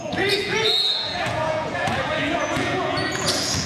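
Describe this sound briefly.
Live sound of a basketball game in a gym: a basketball bouncing on the hardwood floor, players' voices, and many short high squeaks, all echoing in the large hall.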